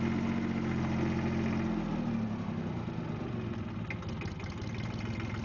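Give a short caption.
Jinma JM-284 compact diesel tractor engine running while being driven.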